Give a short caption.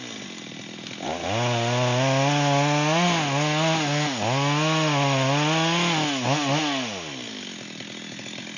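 Two-stroke chainsaw cutting into a large mahogany trunk, its engine pitch dipping and recovering under load.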